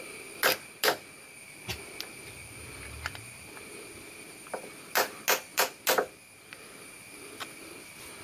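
Metal tool striking a motorcycle disc brake caliper's pad retaining pin to drive it out: two sharp metallic taps about half a second in, then four quick taps a little over four and a half seconds in.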